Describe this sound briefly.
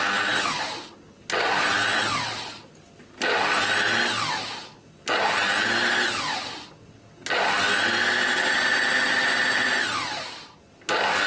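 Electric food processor blending flour, sugar and butter cubes into a crumb mix. It runs in six short pulses, each winding down with a falling whine.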